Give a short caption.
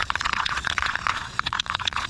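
Aerosol spray can of black guide coat hissing in short spurts.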